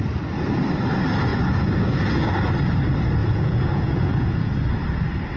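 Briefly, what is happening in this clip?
Jet engines of a Southwest Boeing 737 at takeoff thrust: a loud, steady jet roar heaviest in the low end, as the airliner rolls, lifts off and climbs.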